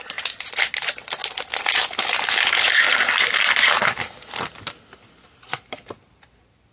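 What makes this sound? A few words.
foil wrapper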